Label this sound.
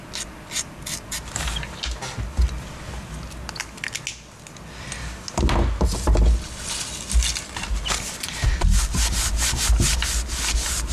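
pen on paper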